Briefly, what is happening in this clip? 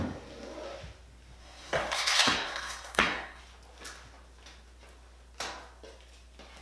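Toys and books being handled by a baby and an adult on a play mat.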